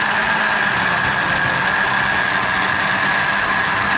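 Countertop electric blender running steadily, puréeing a wet spice paste, with a steady high motor whine.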